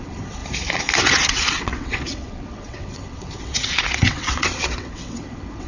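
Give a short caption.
Pages of a paper IKEA catalogue being turned by hand: several rustling page turns.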